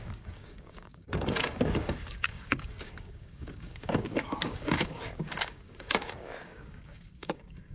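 Handling noise as a largemouth bass is lifted and held over a plastic kayak deck: irregular knocks, thumps and rubs, loudest in clusters around the second and fifth seconds.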